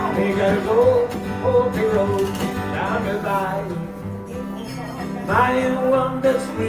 night ferry, solo entertainment aboard
recorded on night ferry trelleborg - travemuende, august 10 to 11, 2008.
Skåne län, Götaland, Sverige